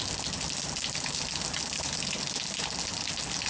koeln, eaves gutter - Köln, eaves gutter
Heavy rain, damaged eaves gutter.
recorded july 3rd, 2008.
project: "hasenbrot - a private sound diary"